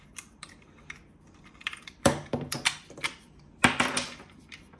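Hard plastic parts of a car phone mount and its wireless charging head being handled and fitted together: scattered light clicks, with two louder clattering knocks a little after two seconds and just before four seconds in.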